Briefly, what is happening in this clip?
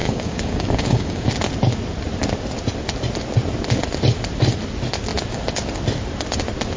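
Wood campfire crackling, with sharp pops scattered throughout.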